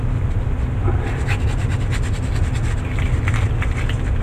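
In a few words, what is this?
hands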